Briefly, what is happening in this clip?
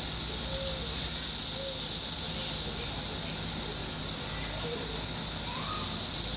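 Brood X periodical cicadas singing in chorus.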